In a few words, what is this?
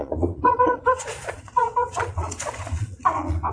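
chicken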